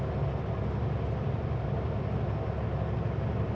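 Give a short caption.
Kenworth W900L semi truck driving at a steady speed: a continuous low diesel engine hum mixed with road and wind noise.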